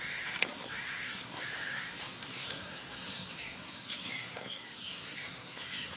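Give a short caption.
Birds calling.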